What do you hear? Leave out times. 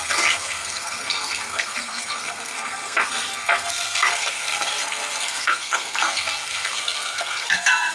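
Chopped onions sizzling steadily in hot oil in an aluminium pressure cooker, while a steel spoon stirs them and clinks against the pot several times.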